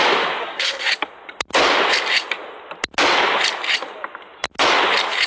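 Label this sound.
shotgun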